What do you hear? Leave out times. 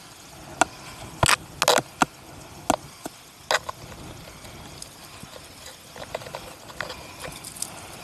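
Fishing pliers clicking and knocking against a lure's treble hooks while unhooking a caught sea bass.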